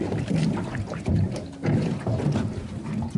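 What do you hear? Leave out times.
Wooden canoe paddle dipping and pulling through river water in irregular strokes, with wind buffeting the microphone and a few light knocks of the boat.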